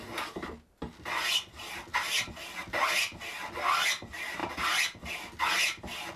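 Hand plane taking quick, repeated strokes along the edge of a wooden board to chamfer it, each stroke a scraping swish of the blade cutting a shaving. The strokes come about twice a second, starting about half a second in.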